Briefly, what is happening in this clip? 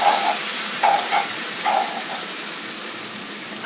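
Water poured slowly into a hot roux and vegetables in a cast-iron skillet, sizzling as it hits the pan, while a wooden spoon stirs and scrapes through the mix. The sizzle slowly dies down as the water cools the pan.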